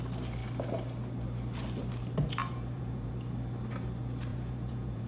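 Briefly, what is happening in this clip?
A person chewing food with the mouth closed.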